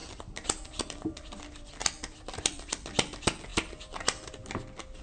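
A tarot deck shuffled by hand: a steady run of sharp, irregular card clicks and snaps, about three or four a second.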